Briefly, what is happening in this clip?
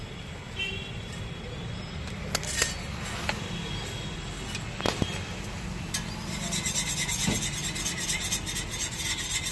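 Cheese being grated on a hand-held metal grater: a fast, steady rasping scrape.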